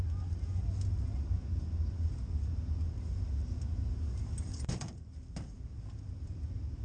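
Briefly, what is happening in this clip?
Steady low engine rumble heard from inside a dirt late model race car's cockpit.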